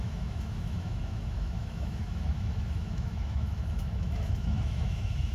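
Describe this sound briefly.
Regional train running at speed, heard from inside the passenger carriage: a steady low rumble of wheels on the track.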